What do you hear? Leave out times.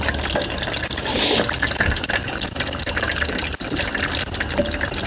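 Prawn fritters frying in hot oil in a small pot.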